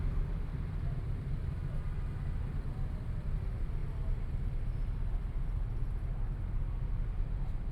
Zhongshan N. Rd., Zhongshan District - Walking on the road
Walking on the road, Traffic Sound, Aircraft traveling through, Binaural recordings, Zoom H4n + Soundman OKM II